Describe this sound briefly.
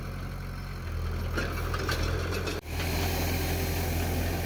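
Heavy construction machine's diesel engine running steadily.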